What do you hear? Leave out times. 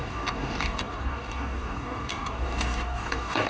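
Handling noise of a wireless HDMI extender receiver and its cables: small scattered clicks and rustles.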